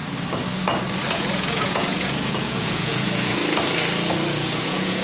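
Meat cleaver chopping goat meat on a wooden log chopping block, in a few irregularly spaced chops. A steady low hum runs underneath.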